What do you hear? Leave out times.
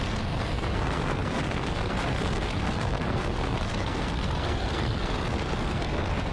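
Massey Ferguson tractor diesel engines running hard under load as one tractor pulls another out of mud, with heavy wind buffeting the microphone.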